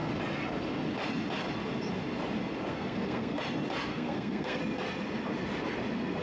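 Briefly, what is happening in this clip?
Container freight train rolling past close by.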